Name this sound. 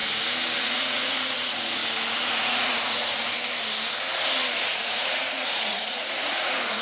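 tractor engine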